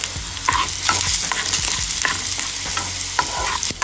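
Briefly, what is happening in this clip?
Hot oil sizzling in a pan as a tadka of mustard seeds, curry leaves, green chilies, turmeric and hing fries.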